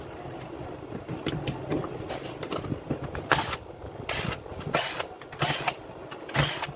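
Cordless drill-driver whirring in five short runs, each under half a second and about a second apart, as it backs the screws out of a Makita UC4551A electric chainsaw's plastic housing. Before that there is light clatter of parts being handled.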